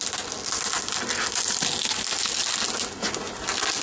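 Layered cardboard panel from a suitcase wall being pulled and peeled apart by gloved hands: dense crackling and rustling, with a brief lull shortly before the end.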